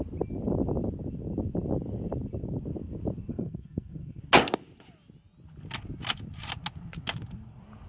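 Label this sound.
rifle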